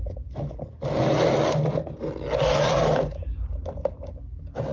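Things being slid and scraped across a desktop: two longer scraping noises about a second in and just past the middle, a shorter one near the end, and small knocks in between.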